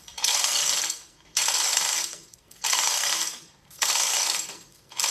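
Manual chain hoist being pulled hand over hand to lift the back of an inboard boat engine: the chain runs and clatters through the hoist's ratchet in repeated strokes about a second long, with short pauses between pulls.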